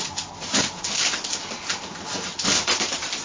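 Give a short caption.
Scissors cutting and scraping through brown packing tape on a cardboard box, with the tape and cardboard rustling in irregular strokes.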